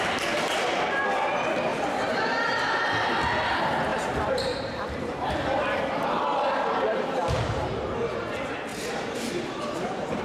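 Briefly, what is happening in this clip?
A basketball bouncing on a hardwood gym floor amid voices calling out and cheering, all echoing in a large gymnasium.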